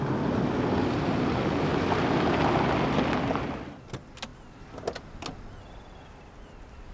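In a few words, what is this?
car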